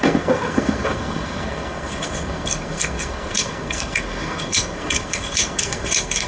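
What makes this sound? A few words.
potentiometer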